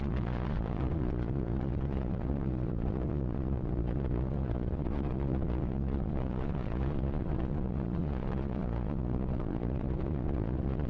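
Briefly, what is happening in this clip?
Harley-Davidson V-Rod's liquid-cooled V-twin engine running at steady cruising speed, largely buried under heavy wind noise on the microphone.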